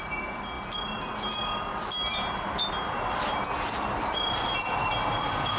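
Wind chimes tinkling irregularly, with short ringing notes at a few fixed pitches, over a faint steady rushing background.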